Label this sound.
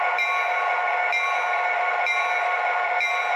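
model train sound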